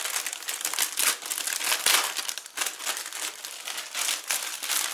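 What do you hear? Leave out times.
Clear plastic bag packaging crinkling continuously as it is handled and pulled open, with many small sharp crackles.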